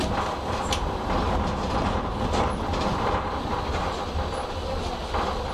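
A tram running on street track, its steel wheels rumbling steadily on the rails with a few sharp clicks as they pass over the rail joints and crossings of a junction, and faint brief wheel squeaks.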